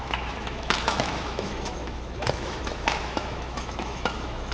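Badminton rally: racket strings hitting the shuttlecock and players' footwork on the court make several sharp knocks at irregular intervals, over the steady murmur of an indoor arena.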